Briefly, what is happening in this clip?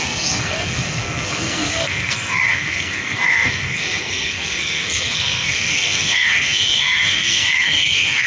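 Crows cawing repeatedly, short falling caws coming singly and in quick runs of three or four, over a steady high hiss of the surrounding forest.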